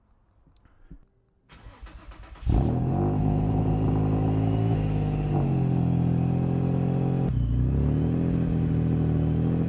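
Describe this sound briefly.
Infiniti G35 coupe's V6 engine starting and running loud.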